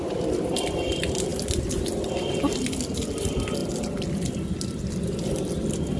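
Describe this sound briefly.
Water running from a garden hose onto potted plants, a steady splashing and dripping.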